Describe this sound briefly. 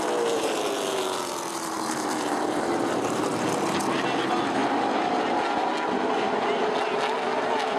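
A pack of stock car engines running at speed on an oval track.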